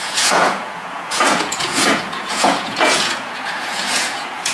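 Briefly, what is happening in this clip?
A kitten's claws scratching and scrabbling on a woven cane chair back as it climbs, heard as a series of short scratchy rasps and clicks.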